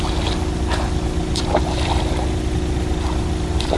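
Kayak paddle working in calm water: a few short, faint splashes and drips over a steady low hum and rumble.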